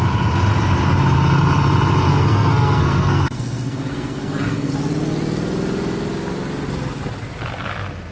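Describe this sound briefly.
Off-road race buggy engines running loud and steady.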